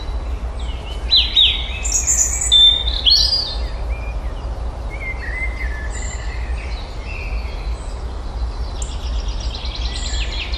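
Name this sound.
birds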